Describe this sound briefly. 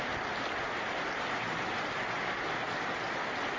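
Heavy rain falling steadily on leaves, a dense even hiss of drops that neither swells nor fades.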